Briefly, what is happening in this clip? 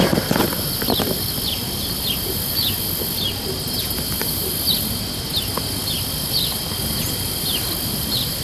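Steady, shrill chorus of outdoor insects, with many short falling chirps over it throughout. A few faint knocks come from handling the phone.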